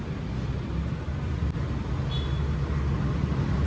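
Steady low rumble of outdoor background noise, with a brief faint high tone about two seconds in.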